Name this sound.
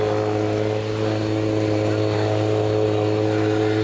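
engine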